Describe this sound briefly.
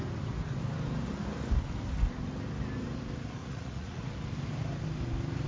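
Street traffic: a motor vehicle's engine running steadily close by.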